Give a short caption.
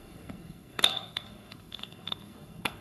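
Precision screwdriver and its metal bits being handled while the bit is changed.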